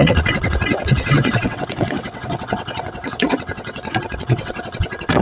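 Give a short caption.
Hooped mesh fish trap being handled on a boat's wooden deck.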